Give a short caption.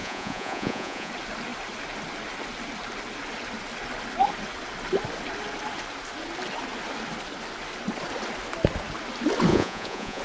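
Steady faint rush of running water.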